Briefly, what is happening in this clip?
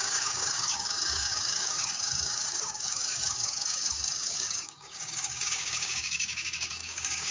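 Small electric motor and gearbox of a homemade RC truck whining steadily as it drives, with rattling and scraping from its tyres and chassis over gravel and rocks.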